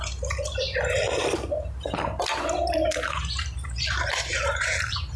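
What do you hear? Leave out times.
A person chewing food close to the microphone, with wet mouth smacking and many sharp irregular clicks, over a steady low hum.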